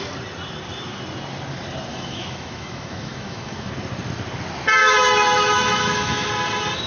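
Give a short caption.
Road traffic running.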